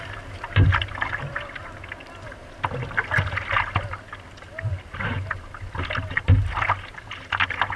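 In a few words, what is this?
water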